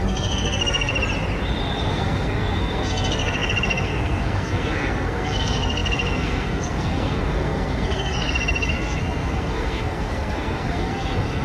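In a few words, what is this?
diesel locomotive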